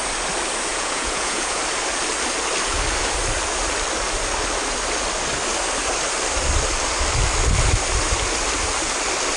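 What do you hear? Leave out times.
Steady rush of a shallow river running over rocks.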